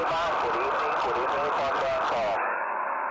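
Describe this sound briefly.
A man's voice close to the microphone.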